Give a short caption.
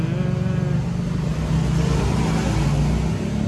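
Motor vehicle traffic going by.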